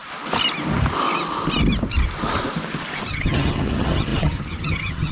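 Seabirds calling over a school of sardines: many short, overlapping cries over a low rumble.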